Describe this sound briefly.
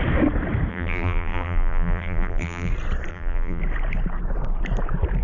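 Sea water rushing and splashing around a surfboard and over a GoPro mounted on its nose, with wind buffeting the microphone, as the surfer paddles through the waves.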